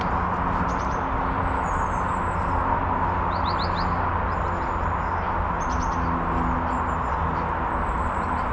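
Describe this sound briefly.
Small birds chirping now and then, short high calls scattered through a steady outdoor hiss.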